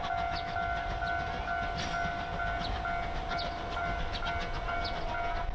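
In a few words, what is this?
steam locomotive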